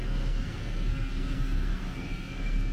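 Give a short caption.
Chairlift machinery running with a steady low rumble as the chair carries a rider out of the loading station.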